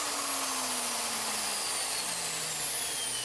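Bosch GSB 20-2 impact drill's brushed motor running free at speed: a loud, steady whir with faint tones that slowly sink in pitch. It runs on freshly replaced carbon brushes; the owner says its armature is somewhat worn, but it runs well.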